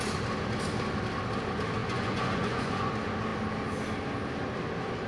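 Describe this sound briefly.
Diesel locomotive engine running steadily as the locomotive rolls slowly at low speed, its hum fading a little over time.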